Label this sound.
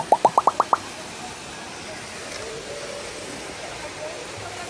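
tones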